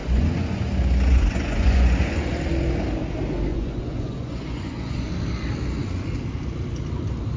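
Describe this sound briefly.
City street traffic: heavy road vehicles with a steady engine rumble.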